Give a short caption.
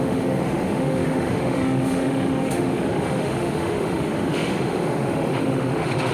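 Sri Lanka Railways Class M4 diesel locomotive's engine idling with a steady hum.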